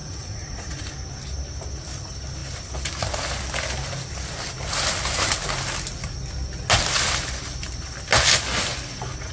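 Two sharp knocks about a second and a half apart, the second trailing off briefly, over faint rustling.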